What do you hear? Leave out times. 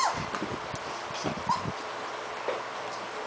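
Three-and-a-half-week-old puppies giving short, high squeaks and whimpers as they play, with light knocks and scuffles from their bodies and paws on the floor.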